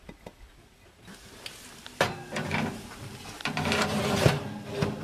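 An oven is opened with a sharp clack about two seconds in, and a hot casserole dish is handled at the oven with clattering knocks and a hissing sizzle from the freshly melted cheese topping.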